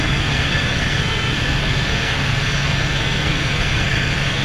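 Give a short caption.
Helicopter cabin noise in steady forward flight: engine and main rotor running with a constant low hum and a thin high whine.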